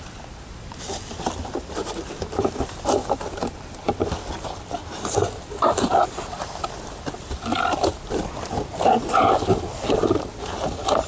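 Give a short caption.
Packaging around rose seedlings being crinkled and torn open as the seedlings are unwrapped by hand.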